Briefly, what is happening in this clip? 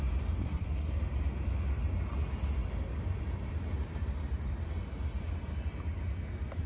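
Freight train of flatcars loaded with large steel pipe rolling steadily past at close range: a continuous low rumble of wheels on rail.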